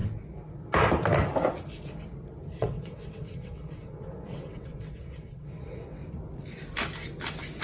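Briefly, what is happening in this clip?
Hands seasoning a raw dry-aged ribeye on an end-grain wooden cutting board: scattered light taps and rubbing, with a few heavier knocks on the board.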